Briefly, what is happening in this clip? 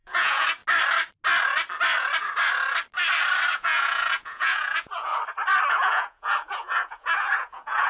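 Macaw squawking over and over in quick succession, with a few short breaks.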